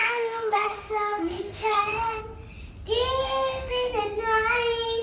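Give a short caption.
A young boy singing unaccompanied in long phrases with held, wavering notes.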